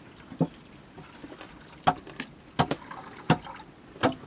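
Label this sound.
metal bowl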